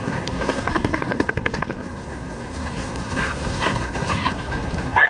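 A dog gives two short, high barks about half a second apart near the end. A rapid patter of ticks comes a second or so in.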